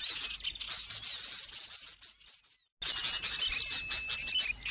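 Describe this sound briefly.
Bird-lure recording of sooty-headed bulbuls (kutilang) calling noisily in agitation, mixed with the dense chatter of many small birds.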